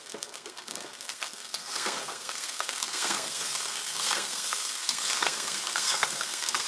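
Rice and peas sizzling in hot peanut oil in a carbon steel wok while a metal ladle and spatula toss and scrape through them. The sizzle grows louder about one and a half seconds in.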